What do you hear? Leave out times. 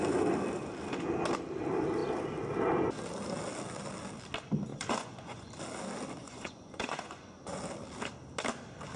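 Skateboard wheels rolling over rough asphalt.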